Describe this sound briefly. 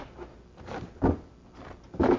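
Cardboard parts box for a new drive axle being opened and the parts handled on a workbench: about half a dozen separate knocks and thuds.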